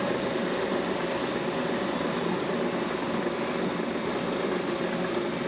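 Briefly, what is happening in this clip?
A grinding or sanding machine's motor running steadily under load.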